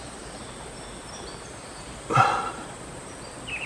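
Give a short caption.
Wild turkey poults peeping: faint, short, high down-slurred peeps scattered through.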